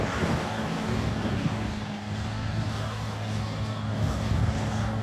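A steady low engine hum, with an even rushing noise of wind over it.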